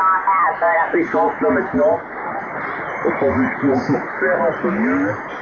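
A voice received off the air in lower sideband on the 40-metre amateur band through an RTL-SDR clone dongle, with narrow, band-limited radio speech and no highs above about 2 kHz over a steady hiss of band noise.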